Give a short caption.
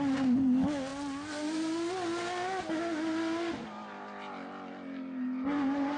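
Porsche 997 GT3 rally car's flat-six engine at full throttle, its pitch climbing with brief dips at the upshifts.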